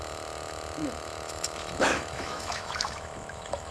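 A dolphin surfacing beside the boat: a splash about two seconds in, followed by smaller splashing and trickling water.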